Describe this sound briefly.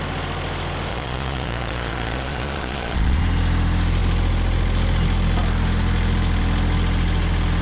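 Compact tractor's diesel engine running steadily as the machine drives with its front loader.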